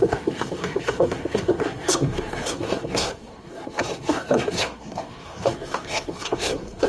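Long metal hand plane shaving wood off a guitar body's top in repeated short, irregular strokes, each a brief scraping hiss as a curl of wood comes off.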